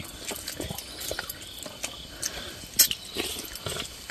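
Scattered clicks and small taps of people eating with a spoon and their fingers, with the sharpest tap about three seconds in. Faint steady chirring of night insects sounds underneath.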